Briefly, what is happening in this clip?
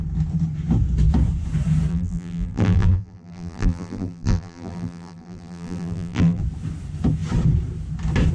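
Cables and fittings being handled as old wiring is pulled out and new wires are run. Irregular knocks and clicks from cable and panel handling sound over a steady low hum.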